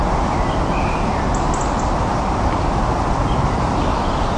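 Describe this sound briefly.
Small birds chirping and singing, many short calls scattered throughout, over a steady background hiss.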